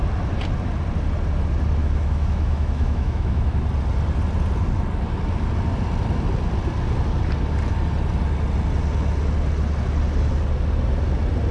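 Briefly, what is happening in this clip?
Street traffic ambience: cars passing on the road, with a steady low rumble underneath.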